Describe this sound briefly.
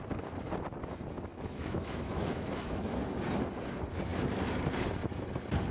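Pickup truck driving over a bumpy dirt track, heard from the open truck bed: a steady rumble of engine and tyres with frequent knocks and rattles, and wind on the microphone.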